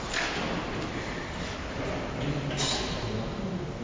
Župné námestie, Bratislava-Staré Mesto, Slovakia - Kostel sv. Štefana Uhorského
Interiér kostela, zvenku jsou slyšet kluci na skejtbordech
Bratislava, Slovensko, 16 February 2022, 17:19